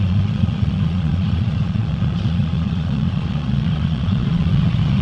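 Steady low rumble, like a motor engine idling, that holds level throughout.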